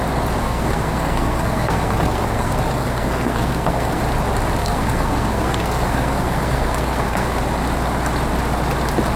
Soundscapes > Nature
Rain outdoors
Rain recorded outdoors in a suburban neighborhood. The first part is standard rainfall and the second part is heavy rainfall. Recorded using a Amazon Basics Microphone AMZ-S6524A.
outdoor, rain, raindrops, rainfall, raining, storm, weather